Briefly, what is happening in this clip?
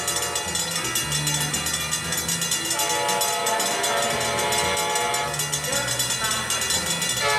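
A train's air horn sounds a chord in several long blasts as it approaches. The horn stops and the train passes close by.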